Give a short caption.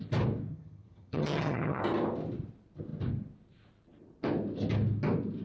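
Foosball table in play: the ball is struck by the rod figures and the rods knock against the table, a series of sharp knocks and thuds.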